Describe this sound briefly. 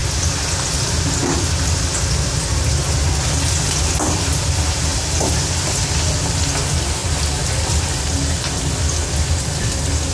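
Freshly chopped raw onions sizzling in hot oil in a stainless-steel kadai, the first stage of frying them to golden brown. The sizzle is steady, brightest just after the onions go in.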